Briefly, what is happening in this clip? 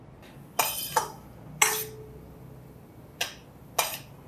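Steel ladle clinking and scraping against a steel kadai, about seven irregular strokes, some sharp taps and a few longer scrapes, as cashews are stirred while frying in ghee.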